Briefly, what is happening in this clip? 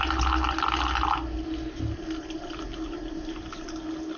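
Drip-brewed coffee poured from a glass carafe into a wine glass.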